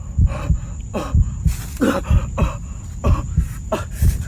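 A boy giving short, falling groans and grunts, as if stabbed in the stomach, over a run of dull low thumps.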